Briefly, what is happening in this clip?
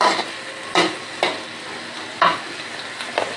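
Metal spatula scraping and knocking against a wok while stirring a saucy stir-fry, with a faint sizzle underneath.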